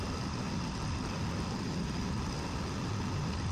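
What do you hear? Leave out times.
An engine running steadily.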